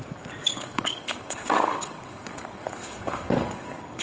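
Tennis ball being hit back and forth with rackets in a rally, two loud strikes about two seconds apart, with lighter taps of ball bounces and quick footsteps on a hard court between them.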